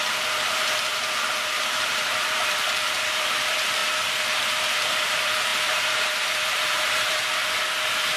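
HO scale model double-stack freight cars rolling steadily along the track: an even rolling noise of small wheels on the rails, with a faint steady hum underneath.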